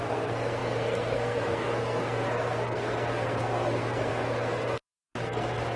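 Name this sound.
background noise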